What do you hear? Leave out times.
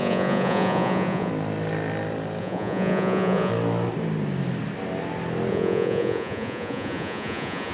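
A motorcycle rides past, its engine note rising as it nears and falling away as it goes, with tyre hiss from the wet road.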